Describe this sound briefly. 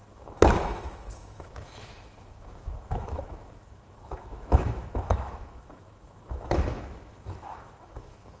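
Aikido practitioners being thrown and taking breakfalls on the mats: about a dozen irregular thuds and slaps of bodies and hands hitting the mat, each echoing in a large hall.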